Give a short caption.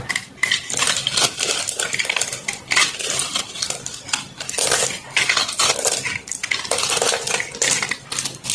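A utility knife blade carving and scraping a dry block of re-molded soap in quick, irregular strokes, with crunchy crackles as flakes break off.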